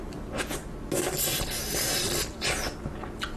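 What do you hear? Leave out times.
Close-miked wet mouth sounds of eating spicy braised chicken feet: short sucking and smacking clicks as the skin is pulled off the bones.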